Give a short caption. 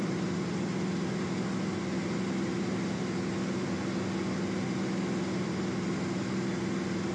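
Cessna P210 Centurion's engine and propeller running steadily in flight, heard inside the cabin as a constant low hum with several steady tones.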